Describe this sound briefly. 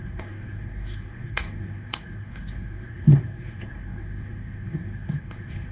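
Light plastic clicks and taps from the body of a small folding toy drone being handled and its snap-fit cover unclipped.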